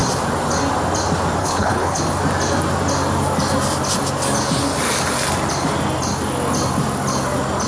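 Insects chirping in a steady rhythm, about two pulses a second, over a faint low hum, with a brief rush of noise about four and a half seconds in.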